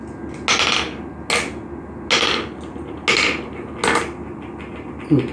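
Glass marbles clicking as they are dropped one at a time into the pits of a wooden Gurpale (mancala) board during a sowing move: about six sharp clicks, a little under a second apart.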